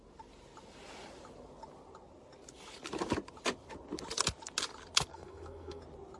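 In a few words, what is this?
phone handling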